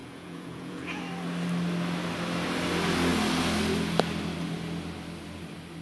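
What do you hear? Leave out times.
A motor engine passing by.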